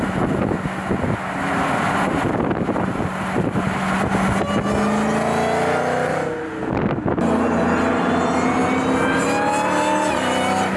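Supercharged 6.2-litre V8 of a Dodge Charger SRT Hellcat Redeye running at speed on a steady note, then climbing in pitch as it accelerates, with a brief dip about two-thirds of the way through.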